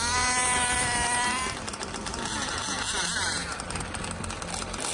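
A small motor's whine rising quickly in pitch, holding for about a second and a half, then fading into a steady background din.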